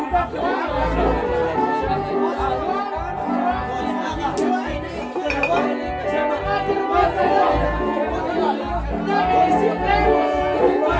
San Pedro La Laguna, Guatemala - Maximon